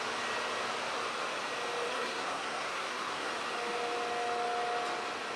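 Steady hiss of moving air, like a fan or blower running. Two faint, steady humming tones join about one and a half seconds in and stop shortly before the end.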